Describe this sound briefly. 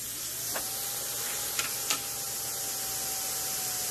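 Handheld plasma cutter cutting aluminium sheet.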